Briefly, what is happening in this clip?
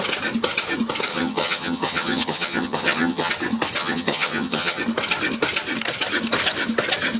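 Single-cylinder stationary diesel engine, an Azad Engineering Works, Lahore build, running steadily while it belt-drives a water pump.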